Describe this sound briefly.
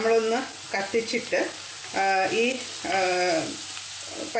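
A woman talking over onions sautéing in ghee in a non-stick wok, with a faint steady sizzle and the scrape of a spatula stirring them.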